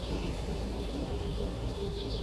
In the woods, the repetitive but pleasant call from the Common Chaffinch. It's springtime, this bird is searching a wife ;-)